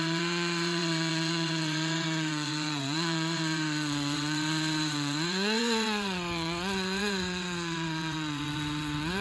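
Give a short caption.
Stihl MS362 59cc two-stroke chainsaw cutting through a loblolly pine log.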